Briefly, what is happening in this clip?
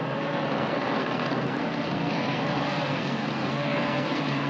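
Bradley infantry fighting vehicles driving, their diesel engines making a steady drone.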